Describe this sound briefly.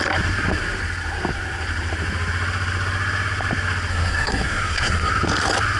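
Honda Transalp 600V's V-twin engine running at low speed over a rutted mud track, with repeated knocks and scrapes from bumps and branches brushing the bike.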